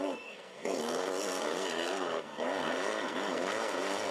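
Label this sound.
race car engine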